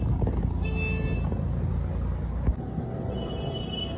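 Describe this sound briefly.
Steady low rumble of car-workshop noise.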